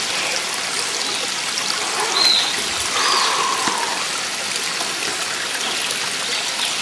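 Shallow stream running over rocks, a steady rush of water.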